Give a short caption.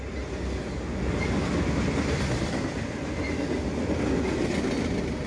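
Double-stack intermodal freight train rolling past close by: steel wheels clacking rhythmically over rail joints under a steady rumble of the cars.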